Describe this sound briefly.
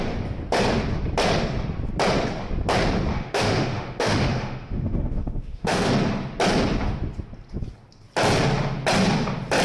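Heavy machine-gun fire.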